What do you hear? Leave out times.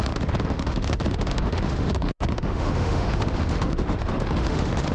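Wind buffeting the microphone of a 2022 Harley-Davidson Low Rider ST riding at road speed, with the low rumble of its V-twin engine underneath.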